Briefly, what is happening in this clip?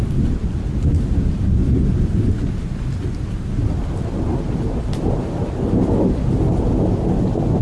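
Thunder rolling in heavy rain.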